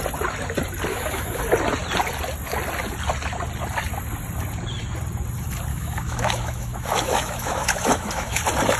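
Water splashing and sloshing as a large dog swims and then wades through shallow lake water, in irregular splashes that come more often toward the end, over a steady low rumble.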